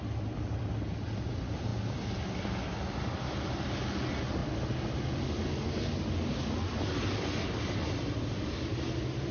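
Engines of a pack of dirt-track race cars running laps on the oval, loud and steady, with some rising and falling as the cars pass, and wind on the microphone.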